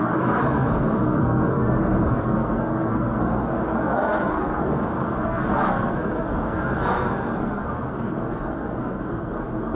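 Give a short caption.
Steady road and engine noise inside a moving car's cabin. About nine short, louder bursts of noise rise above it at irregular intervals.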